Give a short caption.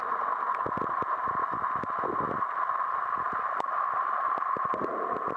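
Steady gurgling, rushing water noise with many small scattered clicks throughout.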